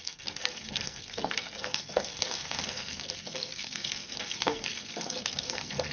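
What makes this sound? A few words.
frying pan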